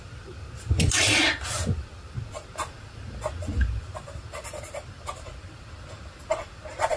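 Pen writing on journal paper, faint and intermittent: soft scratches and ticks of the nib as the letters are formed. A short louder rustle comes about a second in.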